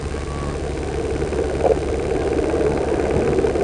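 A steady, unchanging motor-like hum with hiss, with no distinct events in it.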